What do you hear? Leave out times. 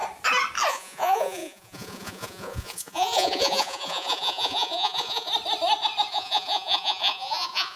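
Babies laughing out loud in long runs of quick, repeated belly laughs, with breaks between clips.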